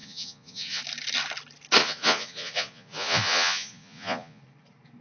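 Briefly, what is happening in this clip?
Trading-card pack wrappers being torn open and crinkled by hand: an irregular run of short rustling tears.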